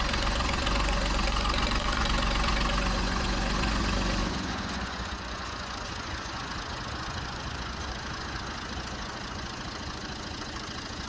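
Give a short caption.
Hanomag R324 tractor's diesel engine working as its front loader pushes manure.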